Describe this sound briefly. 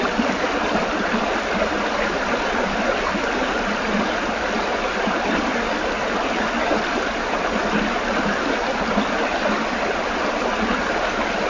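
Steady, even rushing noise with no breaks.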